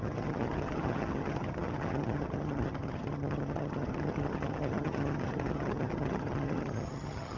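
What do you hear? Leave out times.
Heavy wind rush on the microphone over a Yamaha XT-225's single-cylinder four-stroke engine, the motorcycle cruising steadily at road speed.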